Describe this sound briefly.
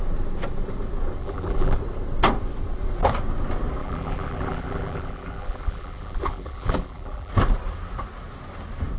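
A truck's engine idling, heard from inside the cab as a steady, loud hum with a low rumble.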